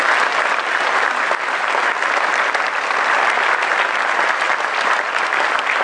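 Large audience applauding steadily, a dense continuous clatter of many hands clapping.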